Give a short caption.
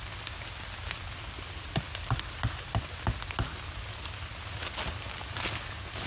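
Wooden mallet knocking tent stakes into the ground to pitch a canvas tarp: a few single knocks.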